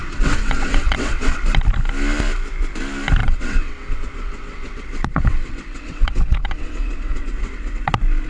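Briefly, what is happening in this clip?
Yamaha YZ250 two-stroke dirt bike engine being ridden on a rough trail, its pitch rising and falling again and again with throttle on and off. Frequent clatter and knocks from the bike on the uneven ground.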